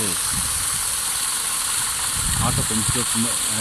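Paddle wheel of a solar-powered pond aerator churning the water: a steady splashing hiss of spray.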